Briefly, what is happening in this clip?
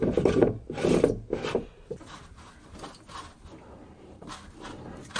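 Plastic water filter housing being screwed by hand back onto its head.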